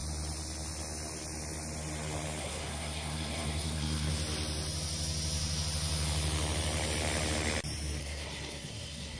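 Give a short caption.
Electric RC helicopter, a JR NEX E6 550, in flight: rotors and motor making a steady buzzing hum that changes with its manoeuvres.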